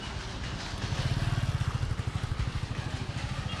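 A small motor vehicle's engine, such as a motorbike's, running close by with a fast, low, pulsing beat that grows louder from about a second in and fades near the end, over general street traffic noise.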